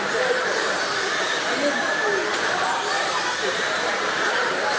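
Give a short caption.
Several radio-controlled dirt-oval race cars running laps, their electric motors whining and rising and falling in pitch as they pass, with voices talking over them.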